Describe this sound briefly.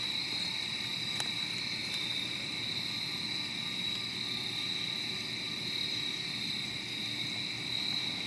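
Steady chorus of night insects, a continuous high-pitched trill.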